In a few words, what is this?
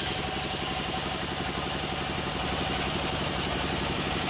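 sawmill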